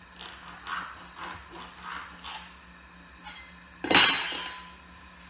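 Several short scraping strokes of a blade scoring a vinyl plank along a square. About four seconds in comes a loud clatter with a brief ring, as the metal square is set down hard on the plywood subfloor.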